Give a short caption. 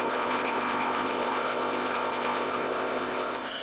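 Powered twist drill boring into a cast iron engine-cylinder casting: the machine's motor hums steadily under the scraping of the bit cutting metal.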